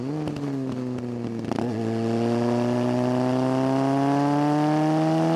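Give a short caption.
Motorcycle engine pulling up a winding mountain road. The revs climb slowly and drop at gear changes several times.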